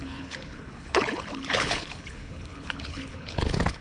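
Water splashing as a hooked fish thrashes at the surface beside the boat, in two bursts: one about a second in and a shorter one near the end, over a steady low rumble.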